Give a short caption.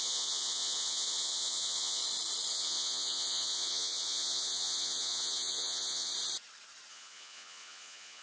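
Bridgeport-type vertical milling machine cutting a steel shaft under an air-mist coolant spray, a loud steady hiss.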